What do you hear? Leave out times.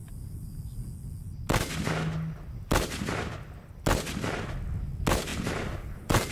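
Daewoo K1A1 5.56 mm rifle fired semi-automatically.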